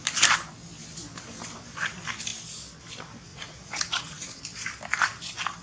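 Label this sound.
crunching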